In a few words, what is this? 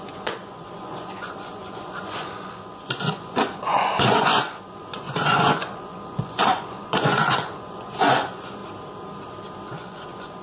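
trowel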